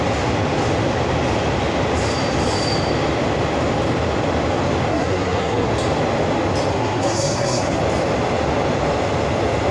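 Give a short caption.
Passenger coaches of a departing train rolling past a station platform: a steady rumble of wheels on rail.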